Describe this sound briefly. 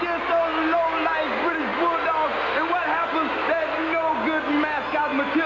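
Only speech: a man talking without pause.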